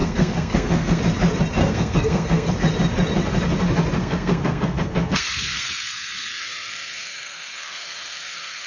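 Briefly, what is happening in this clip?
Steam traction engine working under load, pulling a gang plow, its exhaust chuffing in a fast, steady beat.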